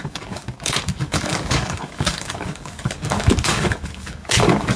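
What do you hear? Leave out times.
A bag stuffed with wrapping paper crinkling and rustling in irregular crackles as a dog digs and climbs into it.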